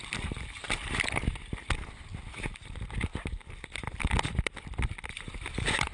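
Seawater sloshing and splashing over a GoPro's waterproof housing held at the surface, with many irregular knocks and bumps against the camera as the swimmer moves in the waves.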